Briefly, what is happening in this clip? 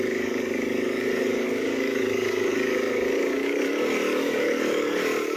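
Trail motorcycle engine running under way, close to the microphone, its revs rising and falling with the throttle.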